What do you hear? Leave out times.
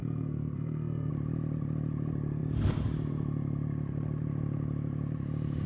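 2015 Triumph Street Triple 675 Rx's inline three-cylinder engine, fitted with an SC-Project Conic exhaust, idling steadily at a standstill.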